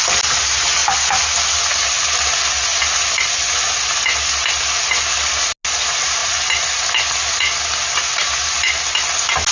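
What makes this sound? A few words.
stir-frying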